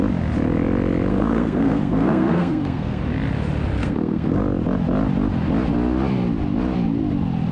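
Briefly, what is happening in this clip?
Enduro dirt bike engine under hard off-road riding, its revs rising and falling constantly with throttle and gear changes.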